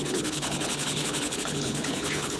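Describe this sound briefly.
Wax crayon scribbling on a colouring-book page.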